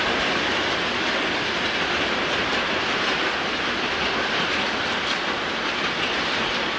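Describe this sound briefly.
Passenger trains rolling through a station: coaches and an electric locomotive passing, with the clickety-clack of wheels over rail joints and points. The sound grows louder and sharper.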